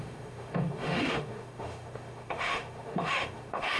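Metal hand file scraping along a bare wooden walking stick shaft in about six uneven strokes, the first the loudest.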